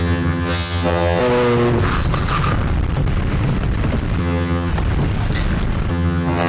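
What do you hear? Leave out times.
Loud, steady rumbling noise from a faulty microphone, heaviest in the low end.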